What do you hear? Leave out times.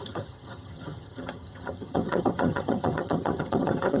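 Screwdriver turning screws into a TV's plastic back cover to fasten it on.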